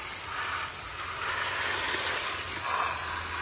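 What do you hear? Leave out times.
A stream of water from a hose pouring and splashing into a planter pot already full of water and stones, a steady gushing noise as the pot is topped up.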